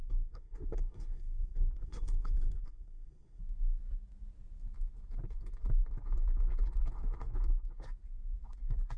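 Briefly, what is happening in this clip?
Thick water-and-sugar slime being stirred and squished with a silicone spatula in a glass bowl, making a dense run of irregular sticky clicks and pops.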